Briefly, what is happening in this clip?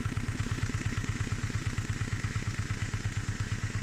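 Yanmar NT65 K single-cylinder horizontal diesel engine running steadily, an even, fast pulsing beat from each firing stroke.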